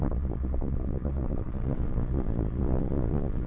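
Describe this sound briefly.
Steady low rumble of wind buffeting the microphone while riding an e-bike at speed, mixed with the bike's road noise.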